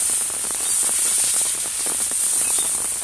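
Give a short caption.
Light rain pattering on an umbrella and the rice field around it: a steady high hiss that swells and fades.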